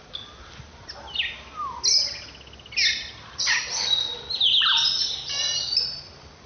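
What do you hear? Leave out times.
Wild African grey parrots calling from the trees.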